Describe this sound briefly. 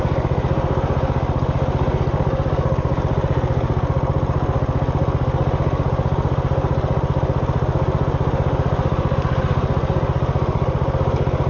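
Coleman RT200 minibike's single-cylinder 200cc four-stroke engine running at a steady throttle while riding.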